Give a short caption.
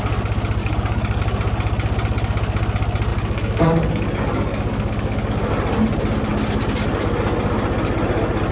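Farm tractor engine running steadily at a low idle.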